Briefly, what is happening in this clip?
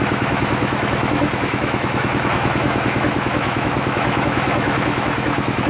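Engine-driven circular saw of a mobile sawmill running steadily while logs are ripped into battens, the engine's hum under the noise of the blade.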